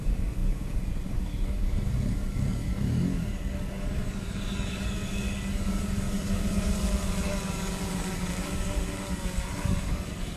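A radio-controlled tricopter with a fixed-wing airfoil flying past: a steady buzzing whine from its propellers that grows fuller and brighter in the middle of the pass, then eases off, over a low rumble.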